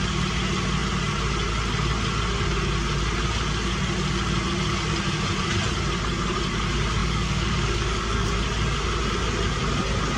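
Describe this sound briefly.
2010 Dodge Grand Caravan's V6 engine idling steadily just after a start, turning the front drive axle with its torn CV joint boot.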